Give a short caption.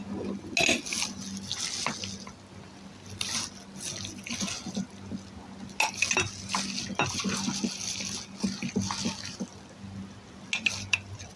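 Wooden spoon scooping fruit salad from a plastic bowl into glass tumblers: sharp clinks and knocks of the spoon against the glass, several in quick clusters, with soft scraping between.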